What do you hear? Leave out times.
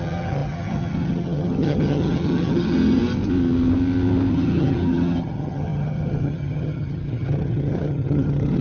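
Kawasaki KMX125 two-stroke single-cylinder engine, fitted with a VForce 3 reed valve, revving up and down over and over while riding a rough dirt trail, its pitch rising and falling with each throttle opening and gear change.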